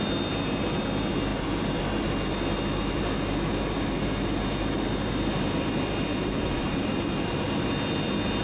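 Polyurethane elastomer centrifugal casting machine running, its large steel drum spinning at speed: a steady rushing noise with several high whining tones held throughout.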